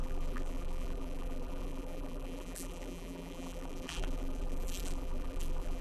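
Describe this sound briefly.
A few light, scattered clicks and taps from items being handled on a tabletop.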